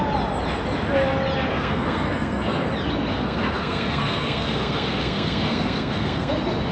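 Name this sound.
ambience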